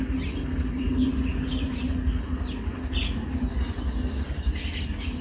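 Pork slices sizzling quietly in oil in a steel wok, with small crackles in the last couple of seconds, over a low steady rumble. Birds chirp in short falling calls a few times, most clearly near the middle and the end.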